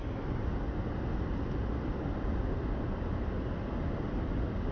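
Steady, loud roar of Vernal Fall close by, a rushing-water noise heaviest in the low end.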